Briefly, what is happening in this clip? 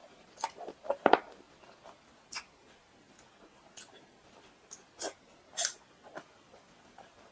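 A person chewing mouthfuls of mutton curry and luchi, a meal eaten by hand. The chewing comes in clusters of short wet clicks with quiet pauses between mouthfuls.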